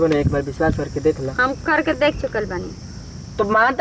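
Speech, a man talking with a short pause near the end, over a steady high-pitched chirring of insects.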